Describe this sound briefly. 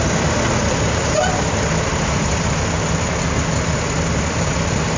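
Diesel engine of a 2005 International 4300 knuckle-boom truck running as the truck drives.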